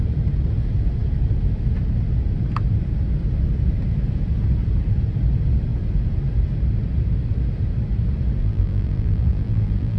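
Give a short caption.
Steady low rumble of an Airbus A380's cabin during the climb after takeoff, heard inside the cabin beside the wing.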